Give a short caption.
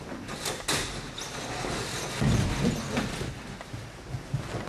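Bodies landing and rolling on tatami mats in aikido breakfalls: irregular thuds.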